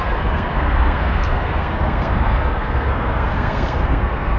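Steady city street noise: a low rumble and an even hiss, as of traffic, with a few faint ticks.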